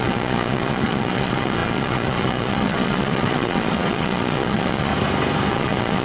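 An engine idling steadily: a low, even rumble with a faint hum that does not change.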